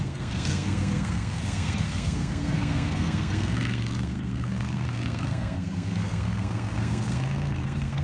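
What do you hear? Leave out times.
Off-road trial 4x4's engine running hard under load, the revs rising and falling repeatedly.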